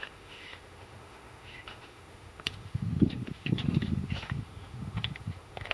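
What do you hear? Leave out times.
KWA KMP9 gas blowback airsoft SMG firing, with sharp pops as the gas cycles the slide.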